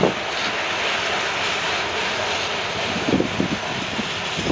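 Freight cars of a manifest train rolling along the track, a steady rumble and rush of wheels on rail, with a few brief low bumps just after the start and again from about three seconds in.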